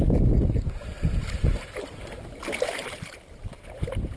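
Water splashing and slopping at the side of a small boat as a hooked pike thrashes at the surface, with scattered short knocks. Wind rumbles on the microphone during the first second and a half.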